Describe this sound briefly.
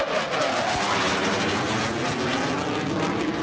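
Fighter jet flying past overhead.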